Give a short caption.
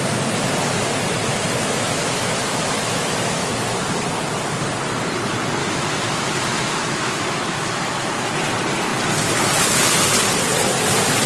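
Ocean surf rushing steadily.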